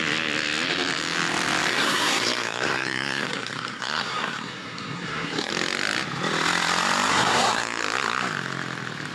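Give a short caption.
Several motocross dirt bikes racing past on a dirt track, their engines revving up and falling back again and again through the gears.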